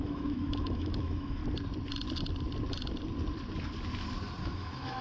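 Wind buffeting the microphone of a camera on a moving bicycle, over tyres hissing on wet pavement. A few sharp clicks and rattles from the bike come between about one and three seconds in.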